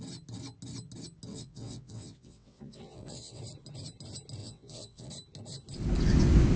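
Hand file rasping across the steel edge of a double-bit axe head held in a vise, in regular strokes about three a second, reworking the edge to take out dings and nicks. Near the end a much louder steady noise takes over.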